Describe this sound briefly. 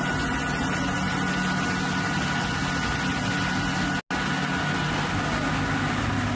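Construction-site machinery running steadily.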